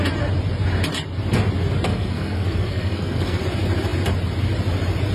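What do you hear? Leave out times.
Steady low machine hum over even background noise.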